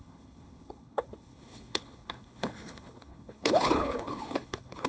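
Yardworks 950W inverter generator being pull-started: a few sharp clicks, then a little over halfway in the recoil starter is yanked and the small four-stroke engine turns over with a rising and falling whir but does not catch. The owner puts the failure to start down to fuel not yet reaching the carburetor.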